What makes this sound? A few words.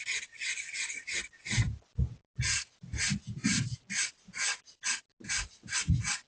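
marker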